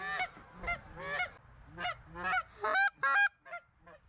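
Geese honking: a rapid run of short, pitched honks, two or three a second, some overlapping, loudest about three seconds in.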